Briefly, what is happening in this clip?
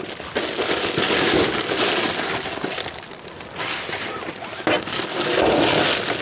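Crinkling and rustling of a clear plastic bag being handled, with scattered knocks, thuds and clinks of camp gear being moved and set up.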